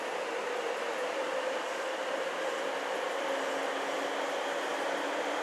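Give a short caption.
Nagoya Municipal Subway Tsurumai Line 3000-series train running at steady speed, heard from inside the car: a continuous rumble of wheels and running gear with a faint steady tone in it.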